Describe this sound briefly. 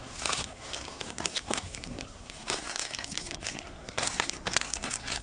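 Irregular rustling and crackling handling noise from a hand-held camera being carried while walking, quiet, with sharp crackles at uneven intervals.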